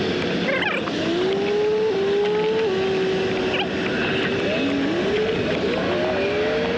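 Engines of vehicles going by, their pitch rising and dropping back in steps as they accelerate through the gears, over a steady traffic hiss. There are a couple of brief rustles of a cable being handled, at about a second and a half and three and a half seconds in.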